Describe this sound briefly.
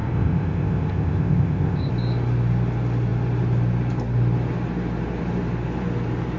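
2013 Friedrich Kuhl 14,000 BTU window air conditioner running with a steady low hum.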